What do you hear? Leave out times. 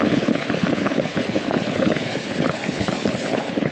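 Volcán de Fuego eruption.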